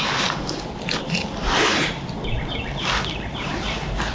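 Soft rustling and a few small clicks from a hunter's clothing and gear being handled, with a bird chirping faintly about two and a half seconds in.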